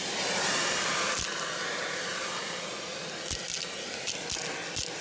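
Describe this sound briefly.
Shark vacuum cleaner running steadily with its crevice tool on carpet.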